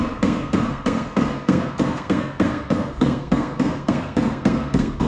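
A hammer striking the steel sheet metal of a car body panel, in steady blows about three a second, each with a metallic ring.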